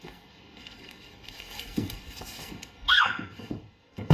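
Knocks and thumps from a plastic ice cream tub being lifted off a counter and carried away. About two and a half seconds in there is a short squeal that falls steeply in pitch, and near the end a heavy thump.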